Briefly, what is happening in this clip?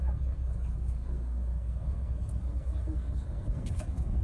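Steady low rumble of a fishing boat's engine, with faint, indistinct voices of people on deck.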